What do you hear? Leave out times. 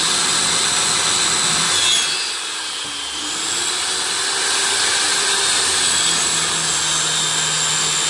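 Corded circular saw running under load, ripping lengthwise along a pressure-treated board with a steady high whine.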